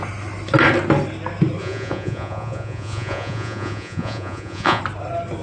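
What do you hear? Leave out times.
A long thin metal rolling rod (oklava) knocking and clicking against a marble pastry board as soft dough is rolled out thin, in irregular taps with a few louder knocks.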